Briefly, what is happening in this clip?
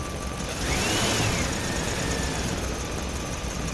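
A motor running with a low rumble.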